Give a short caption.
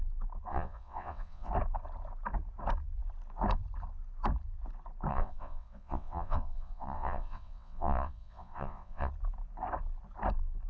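Paddle strokes and water splashing around an inflatable stand-up paddleboard.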